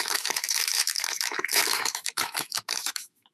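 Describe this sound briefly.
Wrapper of a 2019 Topps Heritage trading-card pack crinkling and tearing as it is pulled open by hand.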